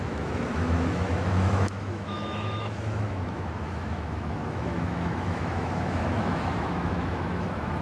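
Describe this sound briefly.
Approaching CSX diesel freight locomotive, its engine running with a steady low drone.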